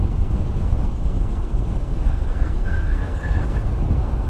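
Honda Grom's 125 cc air-cooled single-cylinder engine running steadily under way through a Two Brothers Racing S1R carbon full-system exhaust, mixed with wind buffeting on the bike-mounted microphone.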